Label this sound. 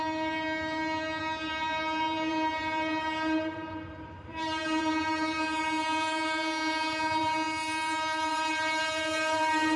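train horn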